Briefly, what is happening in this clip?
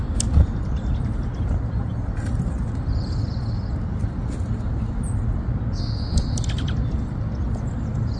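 Wild birds calling faintly.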